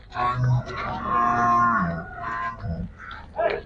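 Murrah water buffalo calling: one long low moo of about two seconds, dropping in pitch at the end.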